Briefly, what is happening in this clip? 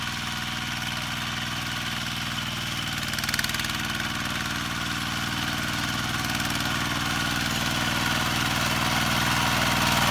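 Kubota RT120 single-cylinder diesel engine on a walking tractor running steadily while plowing, growing steadily louder as it comes close.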